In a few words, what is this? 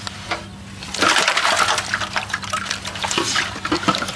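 water splashing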